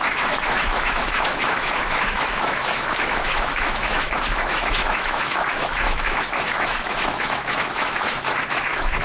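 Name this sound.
applause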